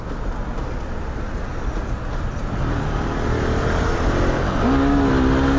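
Motorcycle riding on the road: wind and road rush on the microphone over a low rumble, with the engine's steady note coming up in the second half.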